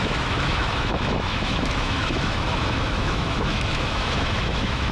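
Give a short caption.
Steady wind rush on the microphone of a moving motorcycle, with the motorcycle's running and road noise beneath it.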